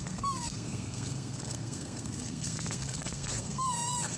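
Young long-tailed macaque giving two short, high-pitched coo calls about three seconds apart, each with a slight wavering pitch.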